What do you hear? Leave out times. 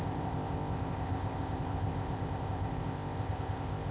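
A steady low rumble, even throughout with no distinct events.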